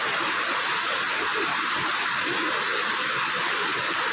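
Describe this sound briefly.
Steady rush of flowing water, an even hiss that holds at one level throughout.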